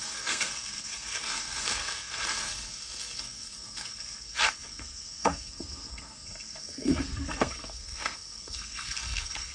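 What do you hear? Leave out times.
Crickets chirping steadily, with water pouring and trickling and scattered knocks and clicks of things being handled.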